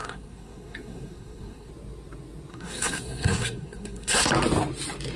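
Stiff cardboard pages of a board book being handled and turned: faint room tone at first, then two short spells of rustling and light knocks, about two and a half and four seconds in.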